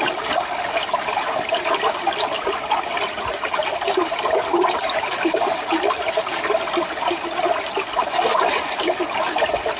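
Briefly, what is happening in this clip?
A stream trickling over rocks: a steady, soft rush of water.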